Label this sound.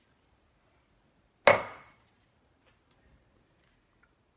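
object knock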